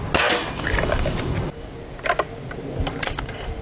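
Anschütz Hakim spring-piston air rifle firing a single shot about a third of a second in: one sharp crack with a ringing tail lasting about a second. A few lighter clicks follow two to three seconds in.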